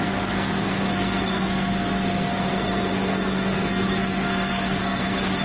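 Steady, loud hiss of steam rising off soaked ground heated by a live electrical wire grounding through a boat trailer's jack stand, over a constant low hum.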